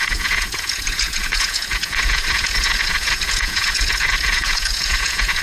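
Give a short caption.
Mountain bike descending a rocky dirt trail: tyres crunching over gravel and stones, with frequent sharp clicks and knocks as the bike hits rocks. Under it runs a steady low rumble of wind on the microphone.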